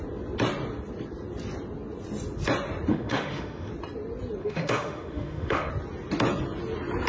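Meat cleaver chopping cooked meat on a thick round wooden chopping block: about seven sharp chops at an uneven pace, roughly one a second.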